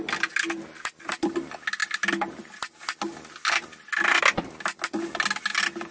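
Rapid clatter of knocks and clicks from hand tools and wooden stair spindles being handled and set in place.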